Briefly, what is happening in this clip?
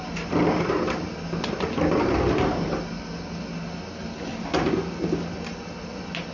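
Paintbrush working paint onto a steel door frame: scratchy brushing strokes, with a few sharp clicks of the brush or container against the metal, over a steady low hum.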